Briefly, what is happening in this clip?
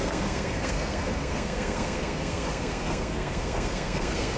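Empty freight box cars rolling past on the rails.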